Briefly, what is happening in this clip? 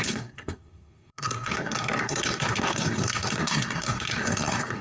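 Glass marbles rolling down a wooden HABA marble run, clattering rapidly over the wooden pegs of its slopes. It comes in several runs of dense clicking with short silent breaks between them.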